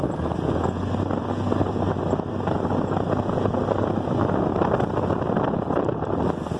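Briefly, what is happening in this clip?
Yamaha Rhino 450 side-by-side's single-cylinder four-stroke engine running under way, with wind rushing over the microphone.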